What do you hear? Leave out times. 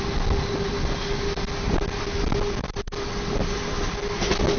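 Electric express train running at speed, heard from an open doorway: a steady rush of wind and rumble with a steady hum, the wind buffeting the microphone.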